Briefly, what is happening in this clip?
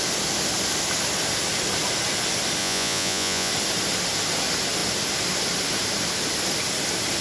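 Steady, unbroken rush of a small waterfall pouring over a rock ledge into a pool.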